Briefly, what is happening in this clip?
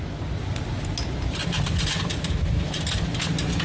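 Handling noise of an antenna cable and rubber grommet being worked into a hole in the side wall of an RV: irregular small clicks and rustles over a low steady rumble.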